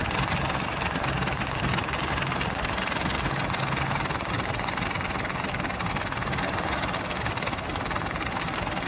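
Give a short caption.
Steady engine and road rumble inside the cabin of a moving passenger van.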